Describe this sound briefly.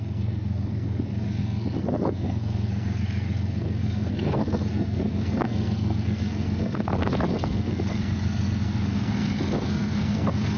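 A lash-up of BNSF GE diesel-electric freight locomotives (ES44AC leading, ES44DC and Dash-9s trailing) running under power as they approach and pass. Their deep, steady engine drone grows slightly louder as they come close, with a few brief crackles over it.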